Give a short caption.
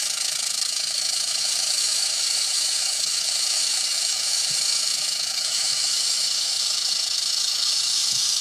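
Rattlesnake rattling its tail: a steady, high buzz that keeps on without a break.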